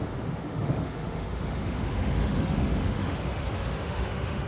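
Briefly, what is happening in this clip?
Heavy rain pouring in a thunderstorm, a steady dense hiss.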